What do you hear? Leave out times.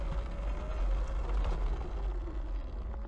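Eride Pro SS electric dirt bike riding on a trail: a thin motor whine that wavers with the throttle over heavy wind rumble on the camera microphone.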